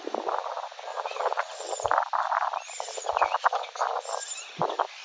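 Wooden cooking stick working a stiff mound of ugali in an aluminium pot, scraping and pressing the dough in uneven runs of short strokes with short gaps between them.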